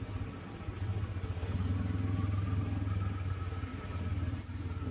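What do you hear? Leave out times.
Motorbike engine running steadily while riding through city street traffic. Its low hum swells and eases, with other motorbikes and cars around.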